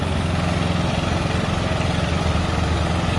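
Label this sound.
crane truck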